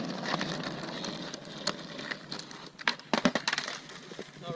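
Skateboard wheels rolling on rough asphalt, then several sharp clacks of the wooden deck striking the pavement about three seconds in as a nollie 360 flip is attempted and the rider comes off the board.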